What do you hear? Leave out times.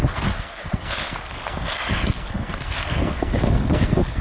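Wind buffeting the microphone.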